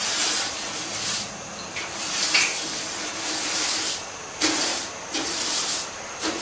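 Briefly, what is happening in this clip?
A brush scrubbing a wet copper relief panel in a tray of washing solution, in faint, irregular strokes, while soot and acid residue are washed off the metal.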